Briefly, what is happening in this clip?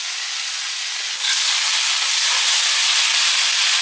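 Food sizzling in hot oil in a pan as it is stirred. The sizzle swells in steps to a loud, even hiss.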